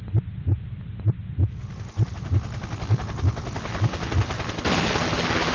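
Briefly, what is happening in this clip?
Sikorsky Black Hawk helicopter.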